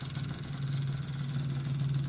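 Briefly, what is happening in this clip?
Piaggio Zip SP's two-stroke engine, tuned with a Malossi 172 cylinder kit and a PM Tuning expansion-chamber exhaust, breathing through an under-seat air filter, idling steadily on its first run.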